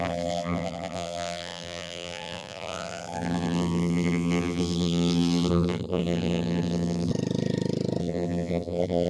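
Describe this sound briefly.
Motorcycle rickshaw's small engine running on the move.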